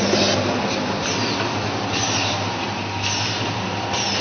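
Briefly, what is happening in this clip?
Automatic pyramid-bag packing machine running.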